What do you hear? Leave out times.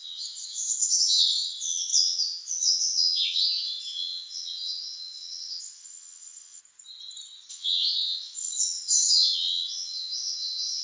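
Garden songbirds singing faintly: chirps, trills and quick strings of repeated high notes in overlapping bursts, with a couple of short lulls.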